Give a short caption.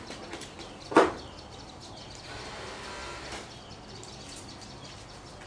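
Crisp green mango being cut with a knife and bitten.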